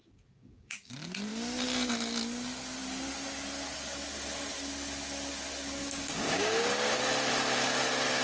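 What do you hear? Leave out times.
Small DC hobby motor spinning a plastic propeller.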